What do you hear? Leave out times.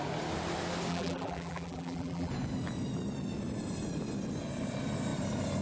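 A supercharged, twin-turbocharged 468 cubic inch big-block Chevrolet V8 in a 1969 Camaro running loud and steady as the car rolls past at low speed, with a whine wavering up and down above the engine note.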